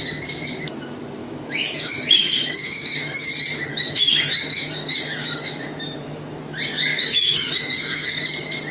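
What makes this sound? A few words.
cockatiel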